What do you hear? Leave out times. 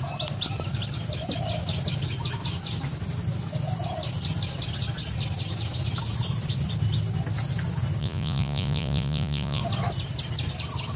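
Outdoor birdsong.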